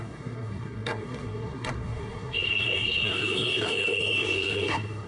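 Canon G-series ink-tank inkjet printer printing a colour page: a few sharp clicks about a second apart, then a steady high-pitched whine for about two and a half seconds as the printed sheet feeds out.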